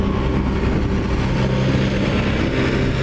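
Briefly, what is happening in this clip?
Steady low engine drone with an even hum of a few held tones and a rumble underneath, unchanging throughout.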